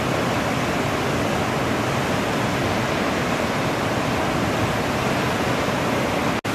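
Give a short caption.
Steady roar of breaking ocean surf, an even rushing noise, broken by a few very short dropouts.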